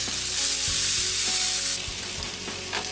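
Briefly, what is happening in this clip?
Chopped bell peppers, jalapeños, onion and garlic dropped into a hot oiled frying pan and sizzling.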